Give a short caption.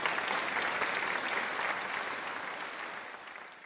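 Aerial fireworks going off.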